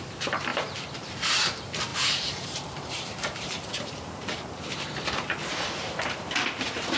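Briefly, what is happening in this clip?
A sheet of 600-grit sandpaper being handled and torn in half: paper rustling with a few short tearing rasps.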